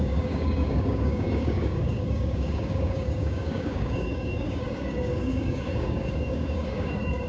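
BNSF intermodal freight train, flatcars loaded with highway trailers, rolling steadily past: a continuous rumble of wheels on rail, with thin steady ringing tones over it.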